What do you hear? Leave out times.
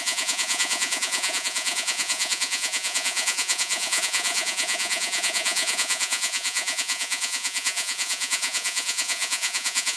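Weeden No. 14 toy steam engine running steadily under steam, with a fast, even beat of exhaust puffs and light mechanical clatter and a thin steady high tone underneath. The run is very smooth.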